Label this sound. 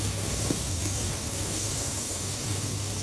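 machine hum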